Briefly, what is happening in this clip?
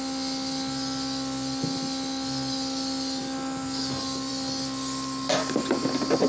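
Airbrush makeup compressor running with a steady hum, while the airbrush gives a faint hiss of air that comes and goes. Scattered sharp clicks and taps sound as the airbrush is handled.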